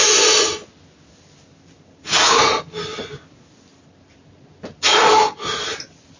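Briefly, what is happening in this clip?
A man breathing hard after a set of weighted leg exercise.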